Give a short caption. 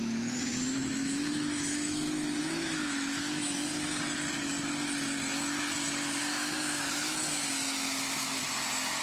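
Alcohol-burning super stock pulling tractor running at full throttle under load as it drags the sled.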